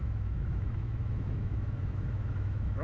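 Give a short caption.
Motorcycle engine running at a steady road speed.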